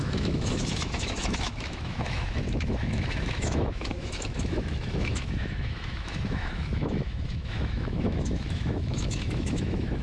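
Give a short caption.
Wind rushing over the camera microphone as a mountain bike rolls fast down a dry dirt trail, with tyres crunching on loose gravel and the bike rattling with many small knocks over the bumps.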